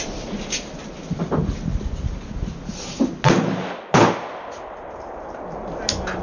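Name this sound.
rifle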